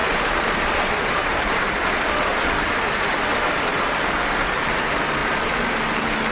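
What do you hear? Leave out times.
Audience applauding steadily, a dense, even clatter of many hands clapping at a constant level.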